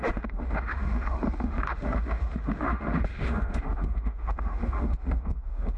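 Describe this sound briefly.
Water rushing and splashing around the nose of a foam surfboard as it is paddled and ridden through a breaking wave, with many small splashes and a steady low rumble underneath.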